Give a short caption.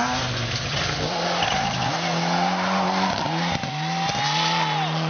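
Rally cars driven hard through a corner one after another, engines revving high, pitch climbing through each gear and dropping at the changes.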